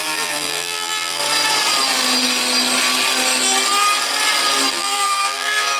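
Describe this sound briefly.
Handheld angle grinder with its disc grinding into a wooden spiral, shaping the grooves.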